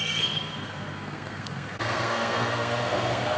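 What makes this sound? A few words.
traffic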